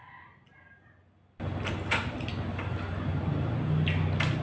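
Crispy fried chicken being torn apart and eaten close to the microphone: a few sharp crackling crunches over a steady low hum. It is very quiet for about the first second and a half, then the sound cuts back in abruptly.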